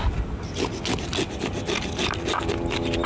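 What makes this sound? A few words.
scraping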